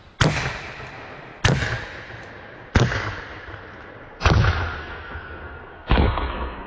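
Bintac T9 .357 PCP air pistol/carbine with a short 8-inch barrel firing five loud shots of diabolo pellets, a little over a second apart. Each shot has a sharp crack that fades slowly, and the last two are the loudest.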